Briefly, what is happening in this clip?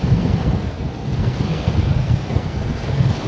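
Surf breaking and washing over a rocky, pebbly shoreline in several surges, with strong wind buffeting the microphone.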